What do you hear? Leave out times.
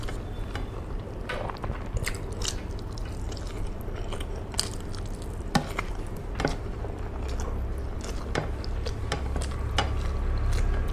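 Close-up chewing of a mouthful of rice and hilsa fish eaten by hand, with many short wet mouth clicks and smacks scattered through, alongside fingers squishing and mixing soft rice on a steel plate.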